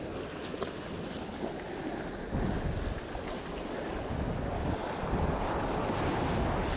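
Sea waves washing and breaking over jetty rocks, mixed with wind buffeting the microphone. The surf gets louder about a third of the way in.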